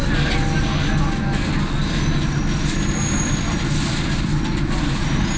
Yangpu District, Shanfhai - Line 8 (Shanghai Metro)
from Jiangpu Road station to Hongkou Football Stadium station, erhu, Binaural recording, Zoom H6+ Soundman OKM II
3 December 2013, ~13:00